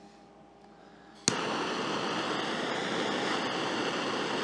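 Handheld gas torch lit with a sharp click about one and a half seconds in, then hissing steadily as its flame burns.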